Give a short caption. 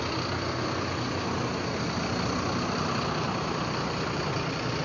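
Mercedes-Benz intercity coach's diesel engine idling steadily, a low even rumble.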